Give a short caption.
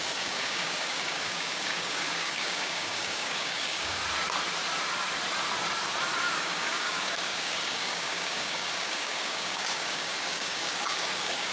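Steady rush of running water throughout.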